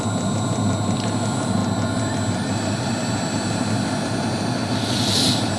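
Portable diesel air heater running: a steady drone from its combustion blower and burner, its exhaust fitted with a silencer, with a thin steady high whine over it. A short hiss comes near the end.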